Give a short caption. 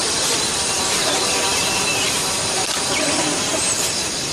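Forest insects buzzing and chirping in a steady high hiss.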